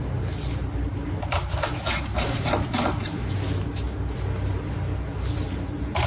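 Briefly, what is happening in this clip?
Small hand tools working on an opened smartphone: scattered clicks, taps and short scraping sounds in clusters.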